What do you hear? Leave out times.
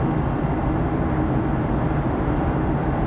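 Steady cabin noise inside a Boeing 737-800 in flight: the even roar of airflow and the hum of its CFM56-7B turbofan engines, with a few low steady tones. It does not change.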